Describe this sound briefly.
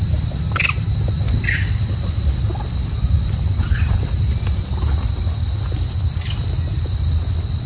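A steady, high-pitched drone of insects, one unbroken tone, with low rumbling beneath.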